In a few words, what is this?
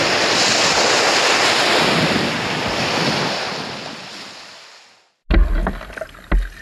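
waves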